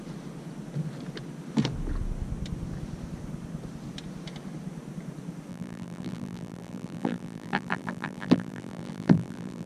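Sharp knocks and clicks on a fishing boat's hull and gear as an angler stands up and takes hold of a rod in its holder. There is a single knock early on and a quick run of clicks and knocks near the end.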